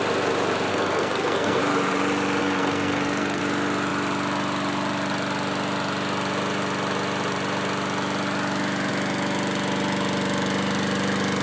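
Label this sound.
lawn mower engine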